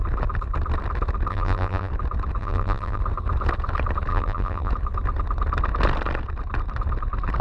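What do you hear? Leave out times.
Small outrigger boat's engine running steadily under way, over the low rumble of strong wind on the microphone and waves washing past the hull.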